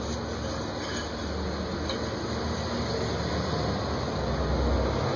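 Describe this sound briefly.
Steady low background rumble.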